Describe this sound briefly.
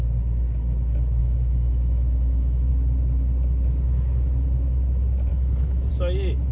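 Steady low drone of a truck's engine and tyre noise heard inside the cab while cruising on the highway.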